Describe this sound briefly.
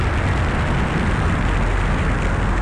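Single-engine light airplane's piston engine and propeller running steadily at low power as it rolls along the runway, heard from outside on the wing with steady wind noise over the microphone.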